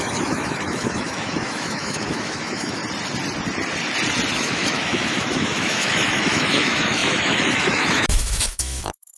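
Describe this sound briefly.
Steady rushing noise of wind on a phone microphone, mixed with traffic on a wet road.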